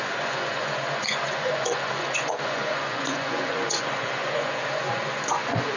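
A person eating soft roti dipped in arbi (taro root) curry, close to a clip-on microphone: wet chewing and lip-smacking, with short sharp clicks scattered irregularly over a steady background hum.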